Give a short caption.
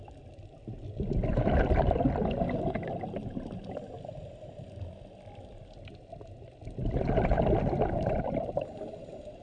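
Scuba diver breathing through a regulator underwater, heard from the camera.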